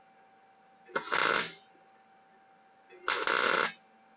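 Electric arc welding in short tack welds on thin wire mesh and a steel frame: two bursts of about half a second each, the first a little over a second in and the second about three seconds in.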